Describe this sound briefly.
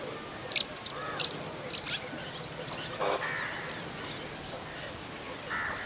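Wild birds calling.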